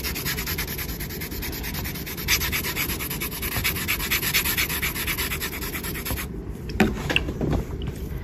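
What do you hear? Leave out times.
Graphite pencil held on its side, shading across paper in rapid back-and-forth strokes: a soft, continuous rubbing hiss, with a couple of short pauses as the pencil lifts.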